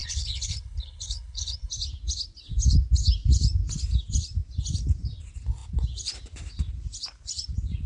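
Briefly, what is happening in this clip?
Small birds chirping and twittering steadily over an uneven low rumble that rises and falls.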